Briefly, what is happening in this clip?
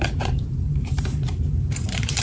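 Trading cards and foil card packs handled by hand: scattered short rustles, crinkles and light clicks, over a steady low hum.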